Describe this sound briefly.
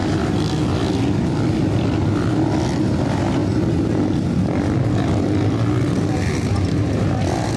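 Dirt bikes racing on a motocross track, their engines revving hard in a loud, continuous, unbroken drone.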